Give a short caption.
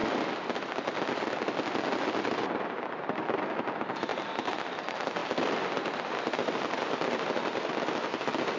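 Dense barrage of fireworks going off without pause: rapid crackling and banging, too many reports to count.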